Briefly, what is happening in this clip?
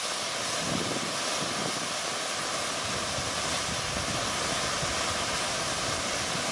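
RSR Fireworks Ashley white ground fountain burning, spraying sparks with a loud, steady rushing hiss.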